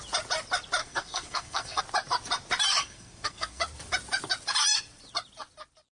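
Chicken clucking in a quick run of short calls, about five a second, broken twice by a louder, noisier burst about two seconds apart; the clucking then trails off and stops shortly before the end.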